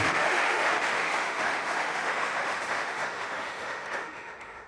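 Studio audience applauding, loud at first and then fading steadily until it dies away near the end.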